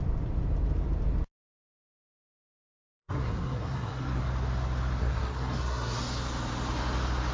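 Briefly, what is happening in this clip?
Heavy truck's diesel engine droning inside the cab while cruising. After a brief dropout to silence, a Kenworth road train's diesel engine runs steadily as the prime mover and its trailers drive past, with three short air hisses.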